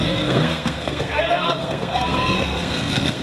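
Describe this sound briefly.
Trials motorcycle engine running, with a voice talking loudly over it.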